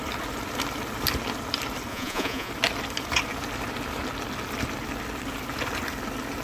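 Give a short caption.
Clams and their sauce bubbling steadily in a hot frying pan under a heap of basil as the clams steam open, with a few sharp clicks now and then.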